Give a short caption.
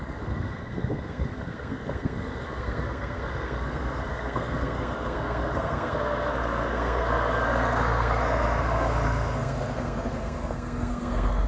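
Diesel engine of a 1993 Ford L9000 silage truck running as the truck pulls off and drives past.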